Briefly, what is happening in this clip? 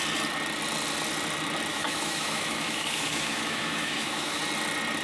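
Triton oscillating spindle sander switching on and running steadily with a high motor whine, while an end-grain oak block is fed past the sanding drum.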